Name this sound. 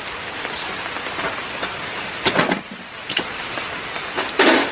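rain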